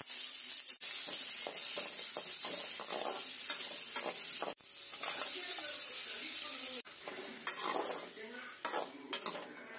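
Chopped onions and tomatoes sizzling in hot oil in a metal pan, stirred with a metal slotted spoon that clatters against the pan. The sizzle cuts off and resumes abruptly a few times.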